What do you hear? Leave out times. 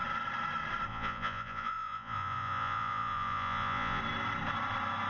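Porsche 914 race car's engine heard from inside the cockpit, pulling hard on track.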